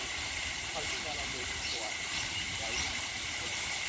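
Steady splashing of a pond fountain's vertical water jet falling back onto the water surface. Faint voices talk in the background, and a steady high-pitched hum runs throughout.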